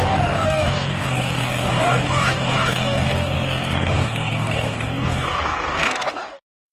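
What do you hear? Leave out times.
Tractor engine running steadily.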